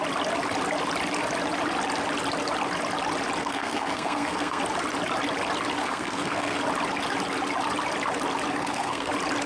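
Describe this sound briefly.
Shallow stream running over a stony, cobbled bed: a steady babble of water with many small trickles and splashes.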